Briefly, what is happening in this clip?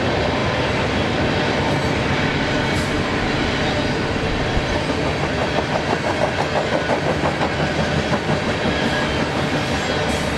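BNSF grain train of covered hopper cars rolling past, steel wheels rattling and clicking over the rail joints.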